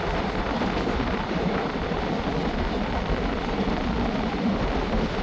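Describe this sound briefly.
Running noise of a moving train heard from its open doorway: a steady rumble of wheels on rail mixed with a rush of air.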